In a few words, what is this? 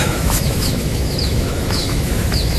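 bird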